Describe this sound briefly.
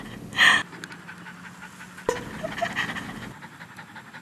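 A dog panting in quick, steady breaths.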